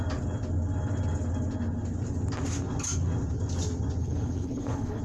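Steady low rumble inside a moving gondola cabin riding its cable, with a few light clicks and rattles in the second half.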